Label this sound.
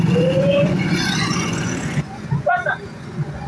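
traffic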